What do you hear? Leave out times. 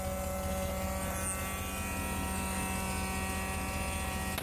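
Combine's Chrysler 318 V8 running, with the steady buzz of its Summit electric fuel pump close by, loud enough that you always know the pump is working.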